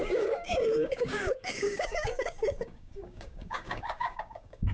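Children giggling and stifling laughter in high, breathy squeals for the first couple of seconds, then softer rustling and clicks, with a dull thump near the end.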